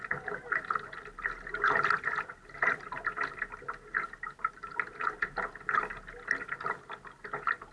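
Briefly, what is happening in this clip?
Small waves lapping and slapping against a Laser dinghy's hull as it sails, an irregular run of quick splashy knocks over a steady watery wash.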